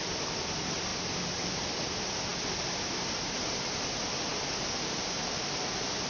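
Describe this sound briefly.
Tissue paper production machinery running: a loud, steady hiss with a low hum underneath.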